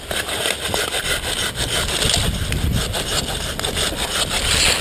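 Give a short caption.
Dry bush twigs and branches scraping, rustling and snapping in a string of sharp clicks and crackles, over a low rumble of wind on the microphone.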